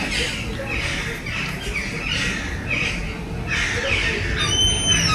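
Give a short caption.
Birds calling.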